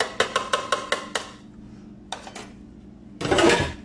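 A red plastic lid tapped rapidly over a glass mixing bowl, about eight sharp taps a second for a second and a half with a faint ring, knocking the last baking powder into the flour. A short rustling scrape follows near the end.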